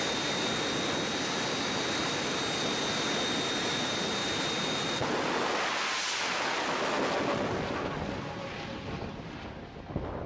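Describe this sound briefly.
Jet dragster's turbine engine running hard at the starting line, with a steady high whine over the roar.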